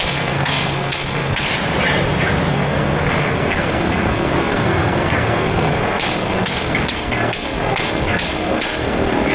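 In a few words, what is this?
stick tapping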